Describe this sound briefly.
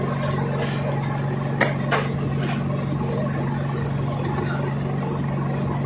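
Fishing boat's engine running with a steady low hum.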